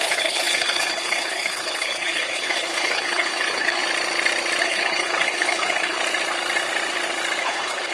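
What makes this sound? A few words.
outboard motor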